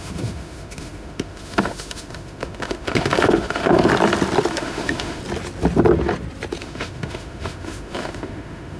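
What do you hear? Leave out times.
Hands crushing a block of dyed gym chalk: many small crumbling crackles and snaps.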